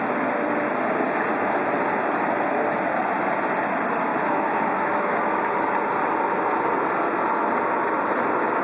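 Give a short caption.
ML100 plastic film pelletizing line running, with a steady loud rushing noise from its motors, blower and material flow that holds even throughout.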